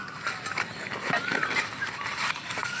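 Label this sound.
banana leaf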